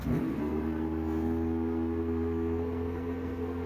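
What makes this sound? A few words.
outboard motor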